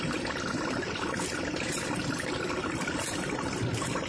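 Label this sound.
knife cutting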